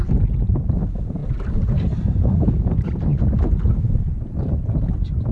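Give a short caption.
Steady wind buffeting the camera microphone aboard a small open fishing boat, a continuous low rumble.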